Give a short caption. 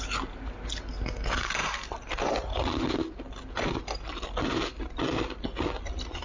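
Biting and chewing a slab of frosty shaved ice close to the microphone: a dense, continuous run of crisp crunches and crackles.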